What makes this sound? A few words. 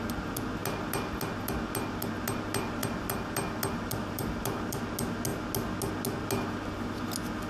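hammer on anvil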